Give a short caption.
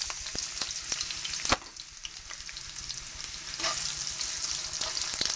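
Sliced onions sizzling and crackling in hot canola oil, just added to the pan, with many small pops.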